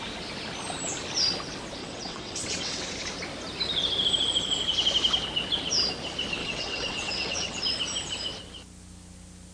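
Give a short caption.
Wild birds singing over a steady outdoor hiss, with many high chirps.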